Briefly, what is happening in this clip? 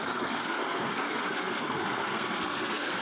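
Water gushing from a large irrigation pipe outlet into a shallow channel: a steady, loud rushing and splashing.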